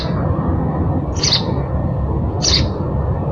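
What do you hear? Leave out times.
House sparrow chirping.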